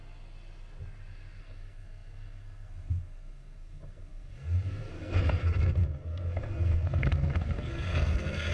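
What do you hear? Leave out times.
Open-top sports car's engine idling at an autocross start.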